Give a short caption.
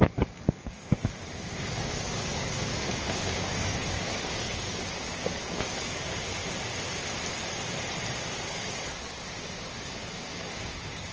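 Steady rain falling.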